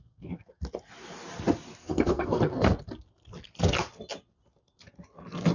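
Cardboard boxes being opened by hand: packing tape slit and pulled, a hissing stretch of tape and wrapping rustling, then a few short knocks and scrapes of cardboard.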